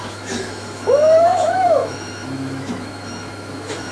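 A single drawn-out call about a second long, rising then falling in pitch, over a faint steady hum.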